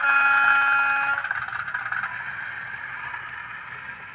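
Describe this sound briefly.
A DCC sound-fitted OO gauge model locomotive sounding a two-tone horn from its onboard speaker.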